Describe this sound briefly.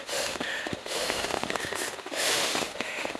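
Sea to Summit Ether inflatable sleeping pad being handled and blown up: a rapid run of short crinkling, rustling noises from its fabric.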